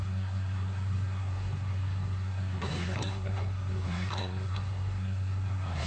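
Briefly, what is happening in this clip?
A steady, low mechanical hum at a constant pitch.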